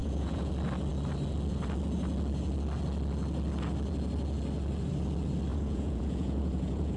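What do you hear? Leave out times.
Steady, loud drone of the CRM 18DSS high-speed diesel engines of Swedish T42-class torpedo boats running at speed, with the rush of their wash.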